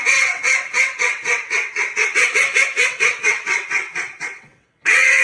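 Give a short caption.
Duck call blown in long strings of rapid quacks. Each string starts loud and tapers off, with short breaths between sequences.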